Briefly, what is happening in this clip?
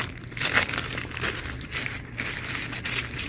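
A thin plastic bag of small parts crinkling and rustling as it is pulled out of a foam box and handled. The crackles come irregularly.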